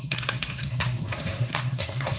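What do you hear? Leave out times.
Mustard seeds, cumin and curry leaves crackling and spluttering in hot oil in a kadhai during a tadka, with irregular sharp pops throughout. A steady low hum runs underneath.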